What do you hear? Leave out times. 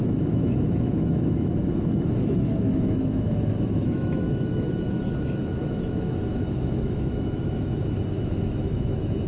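Cabin noise of an Airbus A330-343 taxiing, heard from inside the cabin: a steady low rumble from its Rolls-Royce Trent 700 engines at low thrust, with a thin steady whine above it.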